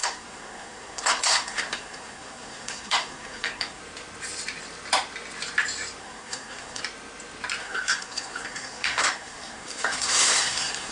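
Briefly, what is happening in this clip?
Hard clinks and clicks of LED chandelier parts being handled as they are unpacked.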